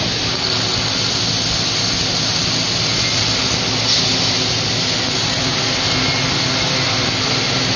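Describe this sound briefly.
Robotic MIG welder arc-welding steel parts clamped in a fixture, running steadily for the whole stretch, with a low machine hum underneath.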